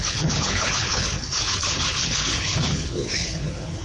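Shoe brush scrubbing Kiwi polish onto a black school shoe in rapid back-and-forth strokes, a faint steady rubbing.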